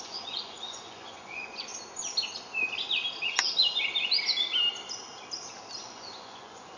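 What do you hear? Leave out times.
Morning chorus of several songbirds singing at once: many overlapping chirps and short trilled phrases.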